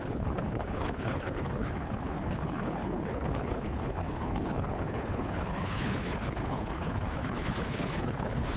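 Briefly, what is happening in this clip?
Wind rushing and buffeting over the microphone on a moving motorcycle, with engine and road noise underneath.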